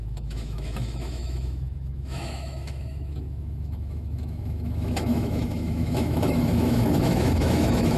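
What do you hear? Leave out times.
Wind rushing over an open glider cockpit with a low steady drone beneath it, as the glider rolls across the ground for takeoff.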